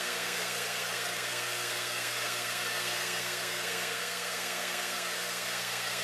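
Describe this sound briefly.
Craftsman 12-inch radial arm saw with a dado blade running with a steady motor hum.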